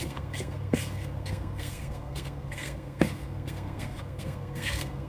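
Spatula stirring a crumbly flour, egg and oil mixture in a plastic bowl: repeated short scraping strokes, about three a second, with a couple of knocks against the bowl.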